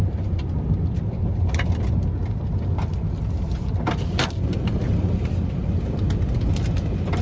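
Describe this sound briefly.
Car cabin while driving through a hailstorm: a steady low road-and-engine rumble with scattered sharp knocks of hailstones striking the car and its cracked windshield.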